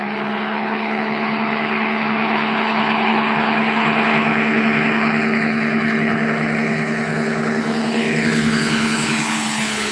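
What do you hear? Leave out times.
Unmanned ultralight trike's engine and propeller running at full power, growing louder as the aircraft comes close.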